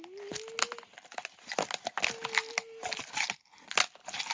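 Plastic crinkling and clicking as a toy garbage truck's hopper is loaded by hand, with a steady mid-pitched tone three times, each about a second long.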